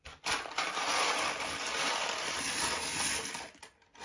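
A pile of small LEGO 2x2 plastic bricks pouring out of a small cardboard box onto a tabletop. It is a continuous rattling clatter of many bricks falling and tumbling over one another, starting about half a second in and lasting about three seconds.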